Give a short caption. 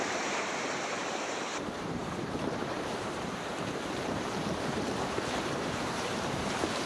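River rapids rushing around a whitewater kayak.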